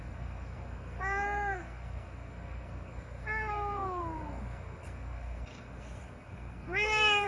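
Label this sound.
cat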